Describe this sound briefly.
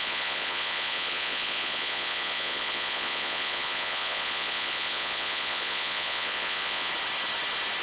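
Helicopter turbine and rotor noise in a hover, loud and steady with a thin high whine, heard at the open cabin door.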